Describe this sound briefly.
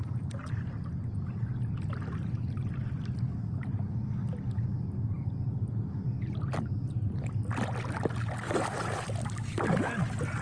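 Small splashes and trickling water as a hooked carp is played in close, over a steady low rumble.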